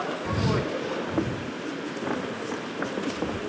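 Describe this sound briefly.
Hall ambience around a caged MMA bout: distant shouting voices come and go, with a few short, dull thuds from the fighters' feet and strikes on the canvas.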